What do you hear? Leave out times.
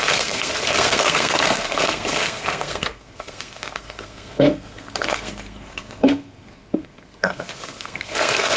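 Brown kraft paper bag crinkling and rustling as it is handled and opened, in two long stretches, with four sharp knocks in between, the first the loudest.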